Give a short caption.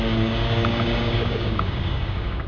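Car engine running while the car drives, heard from inside the cabin of a road car built from an airplane fuselage. Its note shifts in pitch a few times.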